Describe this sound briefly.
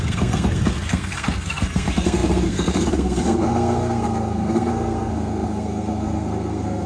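Yamaha engine of a 1000cc grasstrack sidecar outfit running.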